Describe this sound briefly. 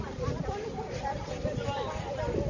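Several women's voices together over the thud and shuffle of feet as a group dances round in a circle.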